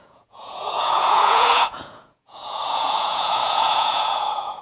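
A person breathing as loudly as their speech: the tail of one breath, then two long breaths, the second lasting about two and a half seconds.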